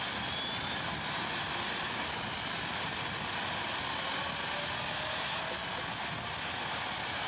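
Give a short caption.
Helicopter turbine engine spooling up: a high whine that climbs slowly and steadily in pitch over a constant rushing roar.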